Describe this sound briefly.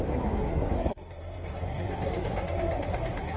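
Wind rush and engine of a Bajaj Pulsar motorcycle riding at speed.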